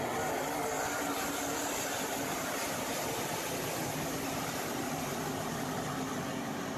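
Engines of a field of dirt super late model race cars running hard together as the pack laps the track, a loud steady din with no let-up, one engine's pitch sagging slightly near the end.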